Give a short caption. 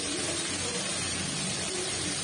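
Steady, low sizzle of onion, garlic and green chillies frying in mustard oil in a kadai as chopped green amaranth leaves are pushed in.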